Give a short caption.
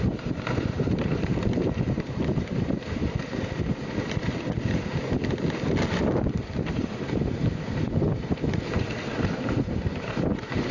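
Wooden dog sled gliding over a packed snow trail: a steady, jolting scrape and rush of the runners on the snow, with wind buffeting the microphone.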